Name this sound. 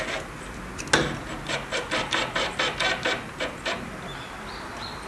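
wood scraping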